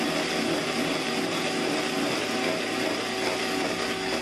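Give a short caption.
Electric hand mixer running steadily, its beaters whisking eggs and sugar in a plastic bowl to a foamy, fluffy batter.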